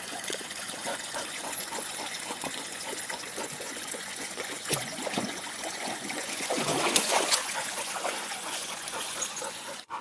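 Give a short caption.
A dog panting.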